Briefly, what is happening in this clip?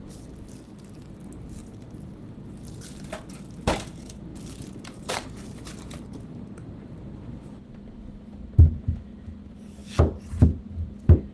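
Food-prep handling sounds: scattered clicks and rustles of gloved hands working raw pork slices and plastic wrap over a steady low hum.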